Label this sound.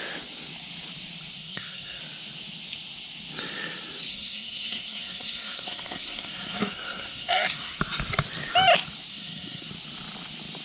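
cat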